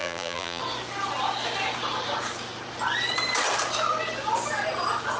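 A ladle clanks sharply once against the cooking pot about three seconds in, over faint talk and a steady low hum.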